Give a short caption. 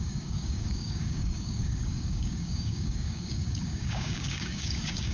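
Insects chirring steadily over a low rumble.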